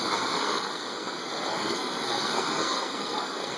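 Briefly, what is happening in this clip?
Ocean waves washing in, a steady rush of water.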